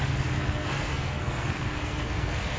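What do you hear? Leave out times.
Boat engine running steadily with a low hum, water washing past the hull, and wind buffeting the microphone.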